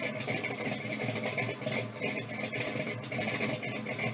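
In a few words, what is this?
engine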